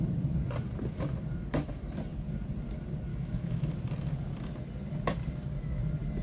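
Traxxas TRX-4 radio-controlled crawler driving, its electric motor and drivetrain giving a low steady hum, with a few sharp clicks, the loudest about five and a half seconds in.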